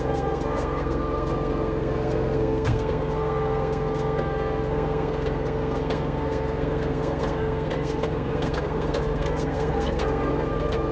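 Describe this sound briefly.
Kubota LX2610 compact tractor's diesel engine running at a steady speed as the chained tractor moves down a snowy slope.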